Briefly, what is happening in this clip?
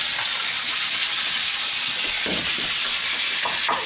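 Venison heart sizzling as it fries in a cast-iron pan over an open fire.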